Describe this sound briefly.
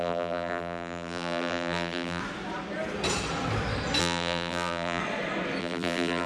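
Players shouting and cheering in an echoing indoor arena, with sticks and the ball knocking on the floor.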